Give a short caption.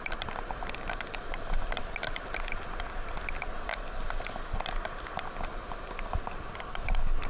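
Rain pattering, with many irregular sharp ticks of drops hitting a nearby surface over a steady hiss, and a few dull low thumps.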